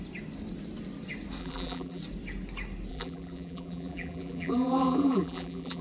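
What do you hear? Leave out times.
Wet slurping and chewing of half-cooked instant fried noodles eaten with chopsticks.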